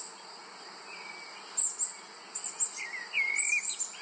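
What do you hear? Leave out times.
Outdoor nature ambience: a steady chorus of insects with birds calling over it in short, repeated chirps and whistled notes that rise and fall.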